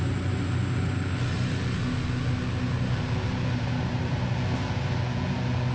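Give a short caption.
Funeral doom metal playing: a dense, heavily distorted low drone with sustained low notes held steadily throughout and no clear beat.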